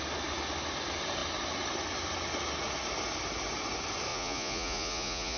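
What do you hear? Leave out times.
A waterfall's falling water, a steady rush of noise.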